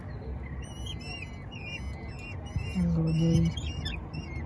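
Common kestrel chicks giving thin, high-pitched whistling begging calls at feeding time, many short calls in quick succession from about a second in. A short, low, voice-like hum about three seconds in.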